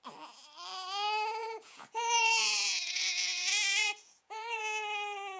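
Newborn baby crying: a short whimper, then three long wails with quick gasps for breath between them.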